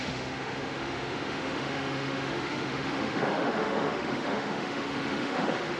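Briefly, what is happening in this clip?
Recovery vehicle's engine running with a steady hum under a rushing noise.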